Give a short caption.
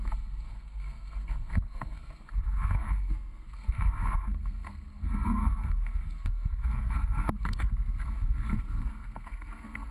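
Wind buffeting the microphone on the bowsprit of a D-One sailing dinghy under sail, with water rushing and splashing along the hull in a steady, uneven hiss.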